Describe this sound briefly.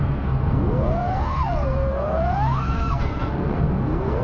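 5-inch FPV quadcopter's brushless motors and propellers whining, the pitch swooping up and down with the throttle.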